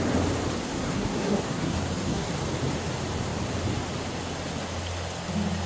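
Steady rain falling, over a low steady drone. A few low notes come in near the end.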